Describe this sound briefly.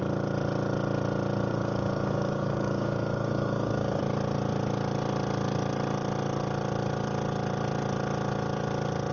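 Small boat's engine running steadily at cruising speed, under way on the water.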